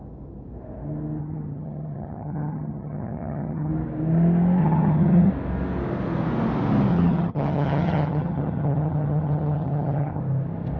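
Cars, including a camouflaged 2015 Subaru WRX prototype, working through a cone slalom: engine notes rise and fall with the throttle and grow loudest as the cars pass close by in the middle, with a brief break in the sound about two-thirds of the way through.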